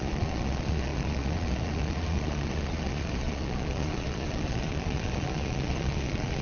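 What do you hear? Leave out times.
GE U20C diesel-electric locomotive running under load as the train pulls out, a deep steady engine drone, with the coaches rolling past on the rails.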